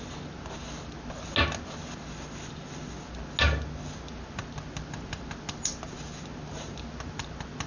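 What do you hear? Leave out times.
Flour and cocoa powder being sifted through a fine-mesh metal sieve.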